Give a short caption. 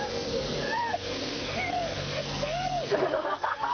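A motorboat towing an inner tube passes close through its wake, over a constant rush of water.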